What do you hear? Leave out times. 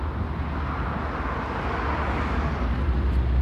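A train passing close by.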